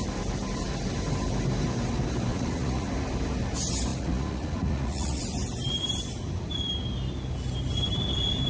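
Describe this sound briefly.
Hong Kong Light Rail Phase 1 train running slowly over track with a steady low rumble and a few short hisses.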